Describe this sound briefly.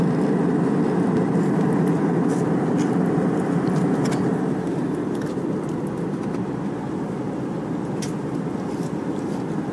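Steady cabin noise of a jet airliner in cruise flight.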